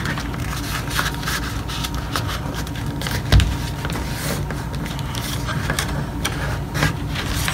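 Sheet of printer paper rustling and crinkling under the fingers as it is folded and creased, with scattered faint crackles and one louder thump about three and a half seconds in.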